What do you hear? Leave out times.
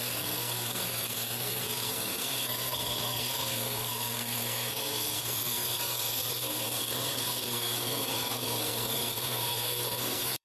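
Handheld electric grinder cutting through a quartz countertop slab.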